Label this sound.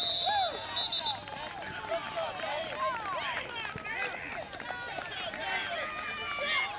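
crowd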